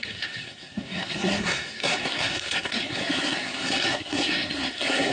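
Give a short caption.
Knocks, clicks and scraping as a heavy tractor battery is set into its metal tray and its terminal clamps and hold-down bracket are handled.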